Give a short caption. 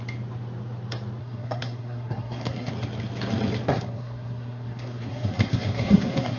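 Industrial sewing machine topstitching through the thick layers of a fabric bag, its motor humming steadily. It stitches in short runs.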